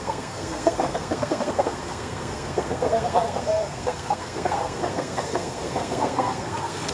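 Peruvidai game chickens clucking in many short, scattered calls.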